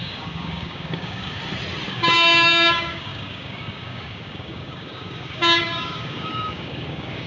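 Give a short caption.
Train horn sounding on one steady pitch: three short blasts.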